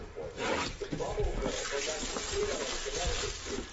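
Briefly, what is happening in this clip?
Plastic wrap tearing and crinkling, with cardboard rustling and light knocks, as a sealed trading-card box is unwrapped and opened by hand.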